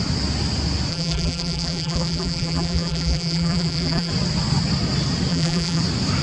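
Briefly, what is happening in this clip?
Insects droning steadily at a single high pitch, over a low steady background rumble.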